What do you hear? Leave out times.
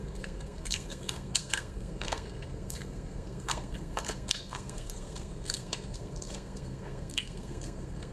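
A person chewing and biting roast chicken close to the microphone.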